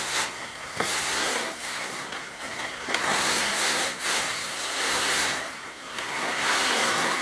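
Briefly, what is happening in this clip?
Dry sand-and-gravel fill being poured out of a sack onto a floor, a rushing, hissing pour that comes in several surges as the sack is tipped and shaken.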